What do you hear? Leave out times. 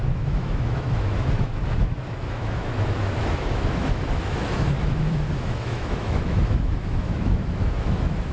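Ocean surf breaking and washing over rocks, a steady loud churn of waves, with wind buffeting the microphone as a low rumble.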